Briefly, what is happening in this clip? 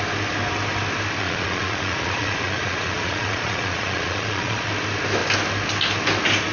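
Steady low mechanical hum of room ventilation.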